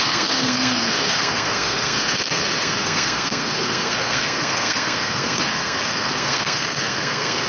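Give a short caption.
Leaves and stems rustling with scattered sharp crackles and snaps as macaques move through dense undergrowth.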